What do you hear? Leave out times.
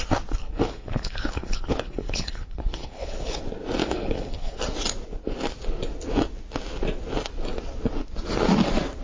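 Mouthfuls of crushed ice dusted with matcha powder being bitten and chewed: a dense, irregular run of crisp crunching cracks.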